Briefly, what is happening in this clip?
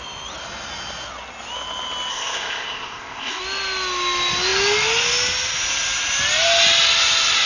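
Radio-controlled model Saab Viggen jet flying passes, its motor giving a whine that glides up and down in pitch with throttle and distance.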